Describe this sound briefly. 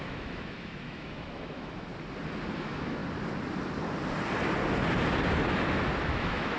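Surf breaking on a shingle beach.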